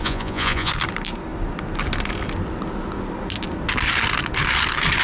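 Resin beads clicking and clattering against each other as a hand rummages through a plastic basket full of them: a few separate clicks at first, then a dense clatter from about three seconds in as the hand digs into the pile.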